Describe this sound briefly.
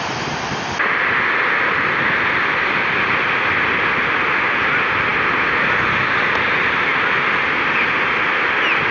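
Steady rush of white water through river rapids.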